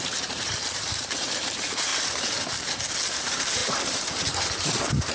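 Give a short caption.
Mountain bike tyres rolling through fallen leaves on a trail, a steady rustle and crackle, with a few knocks from the bike jolting over bumps.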